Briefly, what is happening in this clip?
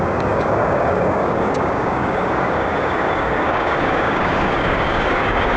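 Jet engines of a Boeing 777-300ER airliner on final approach, a steady rumble with a whine that grows louder as the jet draws near and passes close by. The whine's tones slide slowly down in pitch.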